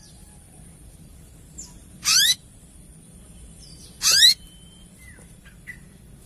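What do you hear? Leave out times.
Olive-backed sunbird calling.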